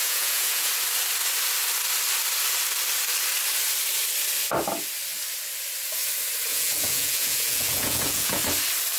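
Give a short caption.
Vegetables sizzling in a hot wok while a spatula stirs and scrapes them, with scattered clicks and occasional louder knocks of the spatula against the pan.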